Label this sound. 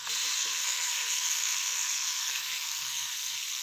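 frying chicken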